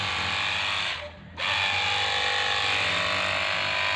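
Cordless battery-powered washing water gun spraying, its pump motor whining steadily over the hiss of the spray. The trigger is let go for about half a second a little over a second in, then the pump starts again.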